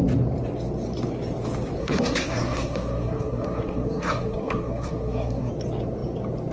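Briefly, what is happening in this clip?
Cats playing on and around a cardboard box: a few short soft thumps and scrapes of cardboard.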